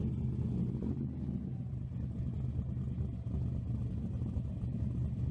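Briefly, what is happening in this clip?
Twin-turbocharged 632 cubic-inch big-block Chevrolet V8 of a 1968 Camaro, breathing through four mufflers, running at low speed as the car rolls slowly.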